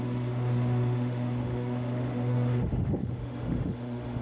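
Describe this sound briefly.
A steady low mechanical hum, like a motor running, with several overtones held level.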